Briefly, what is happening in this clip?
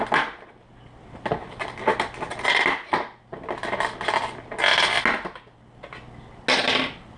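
Crinkling and rustling of plastic packaging: a thin vacuum-formed tray and wrapping handled in a box, in several irregular bursts.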